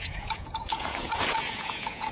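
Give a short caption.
Fishing reel being cranked fast to retrieve a chatterbait, with scattered mechanical clicks and creaks and a faint steady whir.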